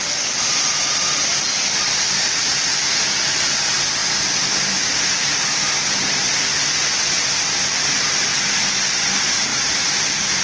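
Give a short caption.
Large sawmill band saw running steadily: a loud, even high-pitched hiss over a low hum.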